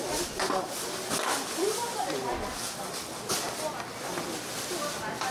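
A metal spoon stirring thick red chili seasoning sauce in a paper bowl, with a few sharp clicks as it knocks against the bowl, the loudest about a second in. Faint voices in the background.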